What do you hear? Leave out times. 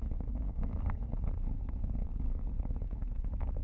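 Steady low rumble of road and engine noise inside a car's cabin at highway speed on wet pavement, with scattered light ticks of raindrops hitting the windshield.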